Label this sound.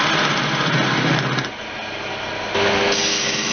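wood lathe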